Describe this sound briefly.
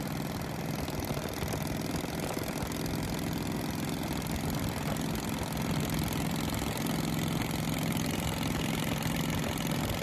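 Custom Harley-Davidson chopper's V-twin engine running.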